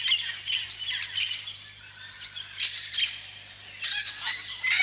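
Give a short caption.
Several birds chirping and calling in short, quick phrases, with a steady high-pitched tone underneath.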